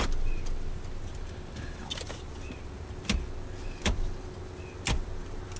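Sharp plastic clicks and knocks, about four of them spaced a second or so apart, as the head-unit panel is pressed back into a 5th gen Toyota 4Runner's dash, over a steady low hum.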